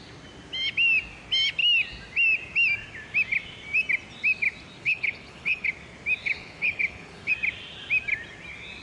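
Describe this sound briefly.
Songbirds singing.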